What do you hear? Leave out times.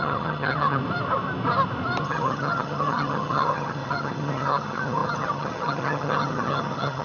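A large flock of geese honking continuously, a dense chorus of many overlapping calls.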